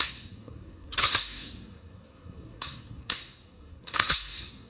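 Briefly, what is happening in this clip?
Glock 40 10mm pistol dry-fired over and over: a sharp click as the trigger breaks.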